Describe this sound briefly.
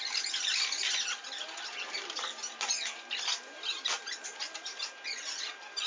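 Spanners clinking and squeaking on a CNC router spindle's collet nut as it is loosened and taken off to change the bit: a string of irregular sharp metallic clicks and knocks.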